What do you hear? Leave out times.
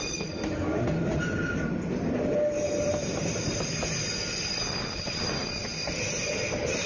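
Container and box wagons of a freight train behind a D19E diesel locomotive rolling past close by on a curve. The wheels squeal steadily against the curved rails.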